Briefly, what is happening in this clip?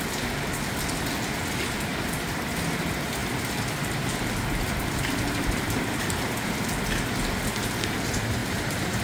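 Steady rain falling, an even hiss throughout, with a few sharp ticks of single drops striking close by.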